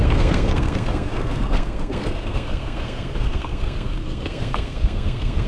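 Bicycle tyres rolling over loose gravel and leaf-covered dirt, with scattered small crunches and pops, under a low wind rumble on the camera microphone.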